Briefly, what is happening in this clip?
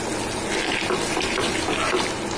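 Sago pearls cooking in bubbling sugar syrup and ghee in a pan, a faint steady sizzle.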